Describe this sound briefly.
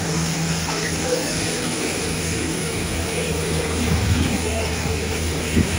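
A steady low machinery hum from the moored vessel's onboard plant, running evenly throughout, with faint voices in the background.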